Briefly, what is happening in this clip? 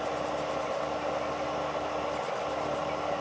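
Primer being sprayed onto a diecast model car body.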